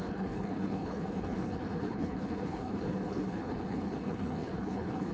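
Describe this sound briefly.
Jet airliner cabin noise in cruising flight: the steady, even, low-pitched noise of engines and airflow heard from inside the cabin, with a faint constant hum beneath it.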